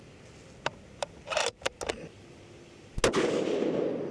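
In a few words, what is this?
rifle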